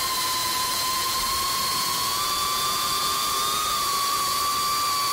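Geprc Cinelog35 FPV drone's brushless motors and ducted propellers whining steadily at high throttle, the pitch creeping slightly upward, over a constant hiss. Heard close up from the camera mounted on the drone.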